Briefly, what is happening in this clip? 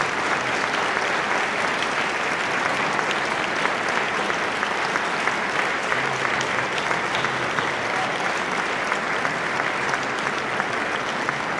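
Large concert-hall audience applauding steadily, a dense clatter of many hands clapping.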